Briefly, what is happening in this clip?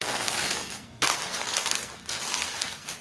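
Thin plastic carry bag crinkling as it is handled and crumpled, in repeated irregular bursts.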